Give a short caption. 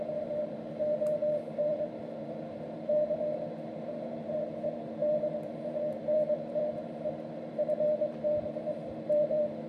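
Morse code (CW) tone from a homebrew SDR transceiver, one steady pitch keyed on and off in dots and dashes over constant radio hiss.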